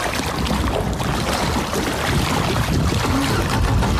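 MerCruiser 3.0 four-cylinder sterndrive engine of a Bayliner runabout running at a distance, mixed with a steady hiss of wind.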